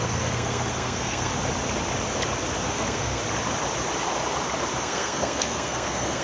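River water running steadily over a shallow riffle, with two faint clicks about three seconds apart.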